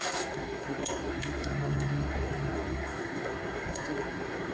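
A few faint, scattered clicks and clinks of a metal spoon against small dishes and a stainless saucepan, over a low steady hum.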